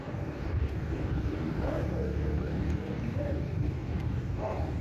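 Steady rumble of city street traffic, with a dog starting to bark near the end.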